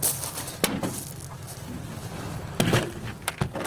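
Rocks clattering and knocking inside a plastic five-gallon bucket as it is lifted and set down on a pickup truck bed: a few sharp knocks, the loudest near three seconds in, over a low steady rumble.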